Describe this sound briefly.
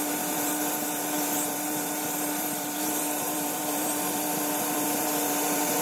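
Boxford BUD lathe running at steady speed with a steady motor and gear hum while small brass work is turned and parted off.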